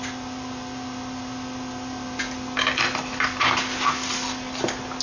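Plastic clicks and knocks from handling a power-supply brick's case as it is fitted back together, starting about halfway through, over a faint steady hum.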